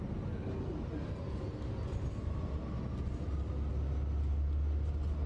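Inside a moving city bus: steady engine and road rumble, growing louder about halfway through.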